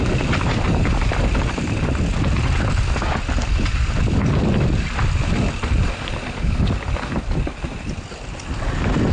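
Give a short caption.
Rocky Mountain Slayer full-suspension mountain bike riding down a dirt trail: tyres rumbling over the ground and the bike rattling in many sharp clicks, with wind buffeting the microphone.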